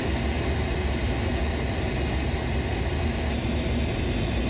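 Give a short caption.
Steady cockpit noise of an A-10 Thunderbolt II in flight: the hum of its twin turbofan engines mixed with the rush of air over the canopy, heard from inside the cockpit.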